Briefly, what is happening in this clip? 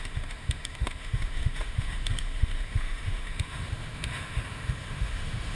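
Mountain bike rolling down a dirt singletrack: a steady low rumble of wind on the microphone and tyres on dirt, with frequent rattling clicks from the bike over the bumps.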